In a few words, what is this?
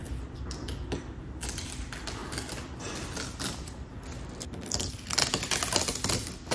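rubbing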